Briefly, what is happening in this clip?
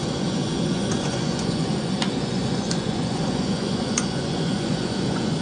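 Pot of beef and pork sinigang broth at a rolling boil, bubbling steadily.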